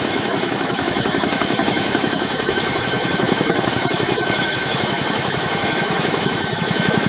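Boeing Chinook tandem-rotor helicopter hovering low with an underslung load: a rapid, steady thumping from its rotor blades under a steady high turbine whine.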